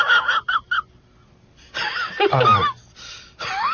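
A person's high-pitched, wavering vocal sounds in three short spells. The last is a note that rises and then wobbles while held.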